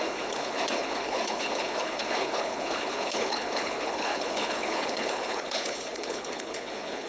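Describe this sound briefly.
Automatic aerosol can filling line running: a steady mechanical clatter of machinery and cans.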